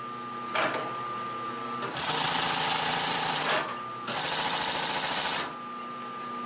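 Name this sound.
sewing machine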